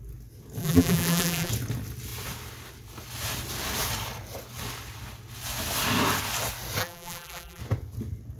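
Wet soapy sponge being squeezed, with squishing foam that swells three times.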